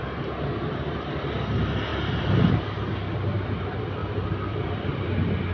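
Motorbike ridden slowly through street traffic: steady engine hum with road and wind noise, and a brief louder swell a little under two and a half seconds in.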